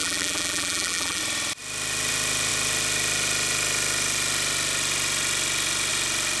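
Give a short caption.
Gasparin G63V12 twelve-cylinder 90° V CO2 model aircraft engine running steadily with its propeller spinning, a dense, even mechanical buzz.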